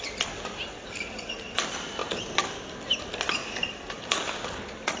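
Badminton doubles rally: rackets striking the shuttlecock in a quick run of sharp cracks, mixed with short high squeaks of shoes on the court floor, over steady background noise from the hall.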